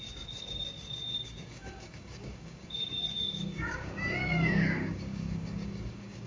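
A cat meows once, about four seconds in: a single drawn-out call that rises and then falls in pitch.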